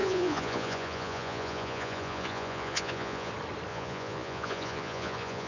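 Fast-flowing creek water rushing and swirling around a canoe's bow, a steady hiss. A short falling tone sounds at the very start, and a single sharp click a little after two and a half seconds in.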